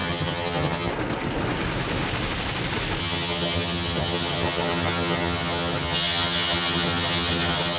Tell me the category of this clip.
Sound effects > Other mechanisms, engines, machines